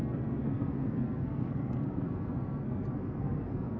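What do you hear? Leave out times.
Steady cabin noise of a Boeing 737-900ER in flight, heard inside the cabin at a window seat beside the CFM56-7B turbofan engine: a deep, even roar of engine and airflow.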